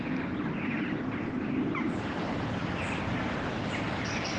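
Birds chirping now and then, a few short calls over a steady low background hum of the outdoors.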